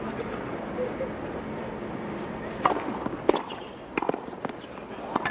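Tennis rally on a hard court over a low crowd murmur: about five sharp ball strikes and bounces, racket on ball, come in quick succession from about two and a half seconds in. The crowd noise swells right at the end as the point finishes.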